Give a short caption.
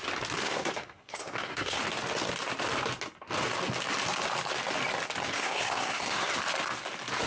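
Thin clear plastic protective film being peeled off an iMac screen and handled, crinkling and crackling in quick runs with a few short pauses.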